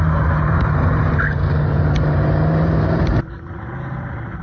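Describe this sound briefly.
Car engines revving and accelerating hard past the crowd, their pitch rising and falling.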